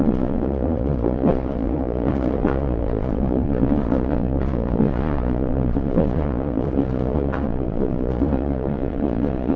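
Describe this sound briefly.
Class 142 Pacer railbus on the move: a steady rumble with frequent short, irregular clicks and knocks throughout.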